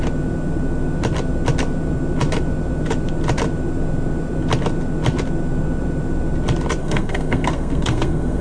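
Computer keyboard keys clicking, scattered presses at irregular intervals, some in quick pairs, over a low steady hum.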